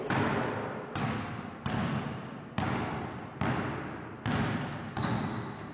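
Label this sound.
basketball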